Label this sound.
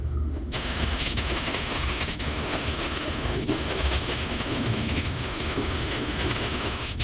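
paint spray gun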